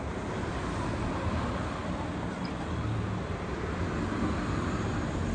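Steady rumble of road traffic: a continuous noisy wash with a strong low hum and no distinct events.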